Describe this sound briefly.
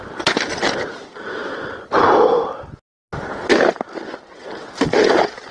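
Ice chips and slush crunching and scraping as a freshly drilled hole in lake ice is cleared out with a long-handled scoop, in a series of separate strokes and knocks.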